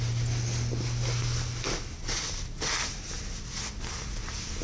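Swim-short fabric rustling in several short swishes as the garment is handled and stretched. A sharp click comes about two seconds in, where a low steady hum stops.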